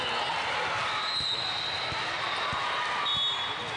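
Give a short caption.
Busy volleyball hall din from many courts: a constant crowd of voices, with balls being bounced and hit and short, thin, high squeaks throughout.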